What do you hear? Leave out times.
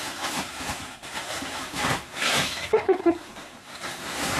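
Foil balloon crinkling and rustling as a Jack Russell terrier tussles with it.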